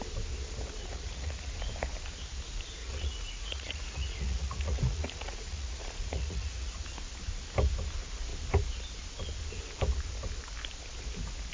Ganderwick is a small patch of woodland which in Celtic times was a lake with ferry crossing. This woodland is a haven for wildlife amidst vast industrial monocrops. Here is a vast tree in decay busy with hidden life.
Stereo pair Jez Riley French contact microphones + SoundDevicesMixPre3
East of England, England, United Kingdom, 26 April 2022